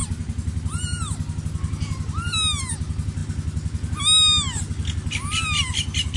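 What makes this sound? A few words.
kitten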